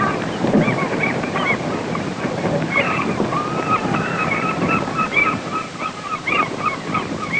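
A flock of seagulls crying, many short overlapping calls throughout, over a steady background of wind and sea noise.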